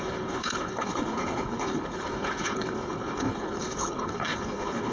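A few light knocks and clicks, about four in all, as drawing pencils are picked up and set down on the table, over a faint steady hum.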